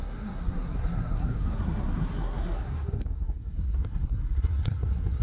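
Car driving: a steady low rumble of road and engine noise. A hiss on top drops away about two and a half seconds in, and a few light knocks follow.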